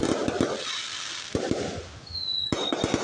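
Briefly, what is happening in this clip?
Aerial fireworks bursting overhead in about four quick volleys of bangs, each trailed by a hiss of crackling.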